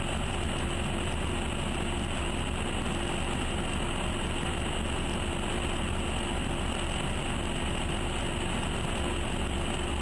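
NovaBUS RTS city bus idling while stopped, heard from inside the bus: a steady, loud engine rumble with a constant hum over it.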